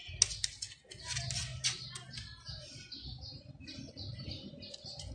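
Puppy gnawing at the edge of a wooden plank, its teeth clicking and scraping on the wood in a scattering of sharp clicks.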